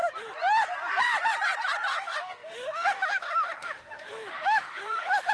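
High-pitched laughter from several people, short peals overlapping one after another.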